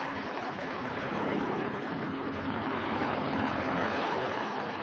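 Steady road traffic noise from vehicles passing on a busy road.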